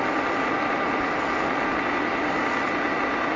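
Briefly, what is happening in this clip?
Metal lathe running steadily, its motor and gearing giving a steady hum with a whine, while a lathe tool cuts a small turned part.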